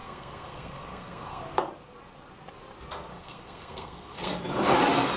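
A sharp click about one and a half seconds in, then a loud rustling, rubbing noise that swells and fades over about a second and a half near the end.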